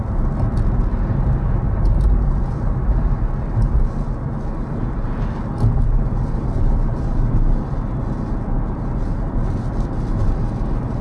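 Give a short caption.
A car driving along, with a steady low rumble of engine and road noise and no sudden events.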